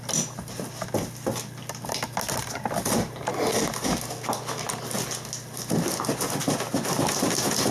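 Knife cutting through packing tape along the seam of a cardboard box: irregular scratchy scrapes and small clicks of the blade on tape and cardboard.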